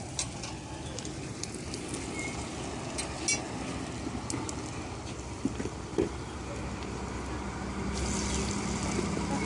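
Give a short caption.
Chana dal fritters sizzling as they deep-fry in hot oil in a metal wok.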